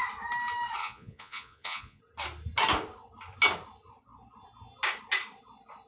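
A rooster crows once for about a second and a half at the start. Then come sharp clinks of a metal spoon and dishes against a metal cooking pot, and near the end a quick run of short clucks, about four a second.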